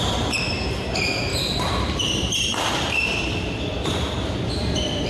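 Badminton rally: sharp racket hits on the shuttlecock and short, high squeaks of shoes on the court floor, repeated irregularly and echoing in a large hall.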